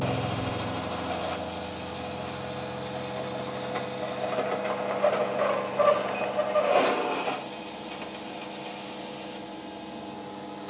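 Metal lathe running with its indexable insert cutting the workpiece, throwing off stringy chips; the cut gets louder and rougher a little past the middle. Near the end a switch clicks off and the spindle motor winds down in falling pitch.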